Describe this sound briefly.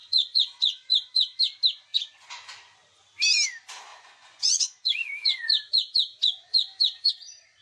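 A kinoi songbird singing in full voice.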